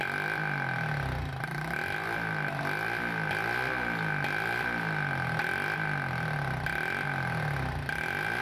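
Hero Passion Pro motorcycle's single-cylinder engine idling steadily, with a steady high-pitched tone over it and no exhaust pops.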